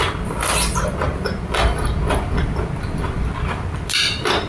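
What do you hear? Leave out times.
A person chewing raw vegetables: faint, irregular crisp crunches and small mouth clicks.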